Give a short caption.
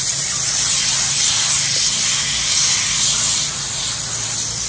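Garden hose spray nozzle hissing steadily as water is sprayed onto a dog's soapy coat and the wet concrete during rinsing, with a steady low hum underneath.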